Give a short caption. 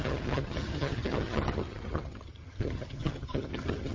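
Mountain bike riding down a dirt and root trail: wind rumbling on the microphone over the tyres on dirt, with frequent sharp rattles and knocks from the bike as it goes over bumps.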